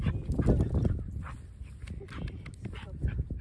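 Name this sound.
dog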